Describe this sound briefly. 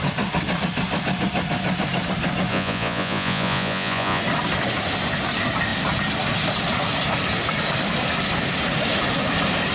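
Steam locomotive working a train.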